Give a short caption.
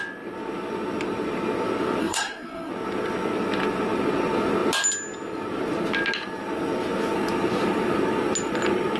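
Blacksmith's hand hammer striking a red-hot coil-spring steel bar on the anvil: about ten blows at irregular intervals, with a long pause early on and pairs of quick blows later, each with a short metallic ring. A steady rushing noise runs underneath.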